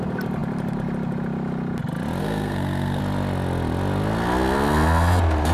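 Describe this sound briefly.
Suzuki AX100's small single-cylinder two-stroke engine pulling the motorcycle along city streets, its pitch climbing under throttle and dropping back at each gear change.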